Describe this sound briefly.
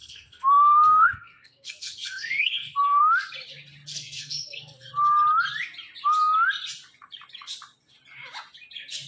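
Caged Indian ringneck parakeets calling.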